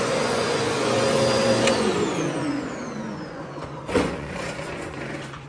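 Upright vacuum cleaner running steadily, then switched off with a click about one and a half seconds in; its motor whine falls in pitch and fades as it spins down. A few knocks and clacks follow, the loudest about three and a half seconds in.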